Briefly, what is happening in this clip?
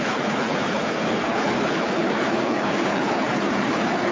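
Electric locomotive-hauled passenger train of stainless-steel coaches rolling past close by. Wheel clicks over rail joints come first.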